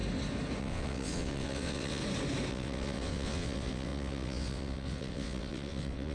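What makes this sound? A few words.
freight train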